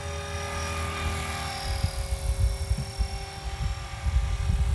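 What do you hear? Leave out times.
Blade 400 electric RC helicopter in flight: a steady whine from its motor and rotors that drifts slightly in pitch as it moves about.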